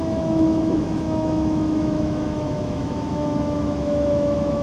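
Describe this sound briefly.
Class 425 electric multiple unit heard from the cab: a steady running rumble with the traction drive's whine falling slowly in pitch throughout as the train slows. Scattered faint clicks sound over it.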